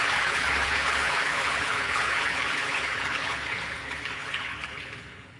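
Audience applauding, steady at first and then dying away near the end.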